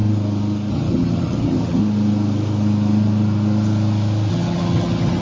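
Lawn mower engine running at a steady pitch.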